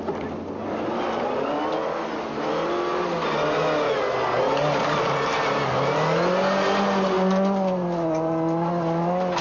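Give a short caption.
Skoda Felicia Kit Car rally engine revving hard, its pitch rising and falling again and again with throttle and gear changes.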